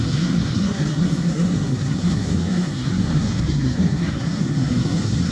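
Kubota DC-93 rice combine harvester running steadily as it cuts and threshes standing rice, an even engine drone with a constant low hum.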